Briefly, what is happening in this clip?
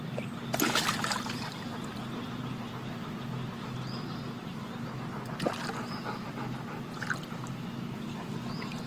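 Water sloshing and splashing around a dog standing in shallow water as she watches fish at her feet.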